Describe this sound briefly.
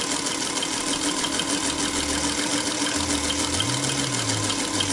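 Singer Featherweight 221 vintage sewing machine (c. 1951) stitching through fabric, its mechanism whirring with a fast, even stitch rhythm.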